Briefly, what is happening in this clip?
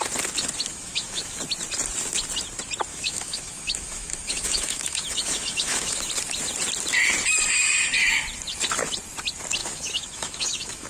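Chickens.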